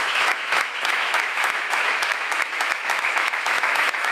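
Audience applauding: many hands clapping in a steady, unbroken patter.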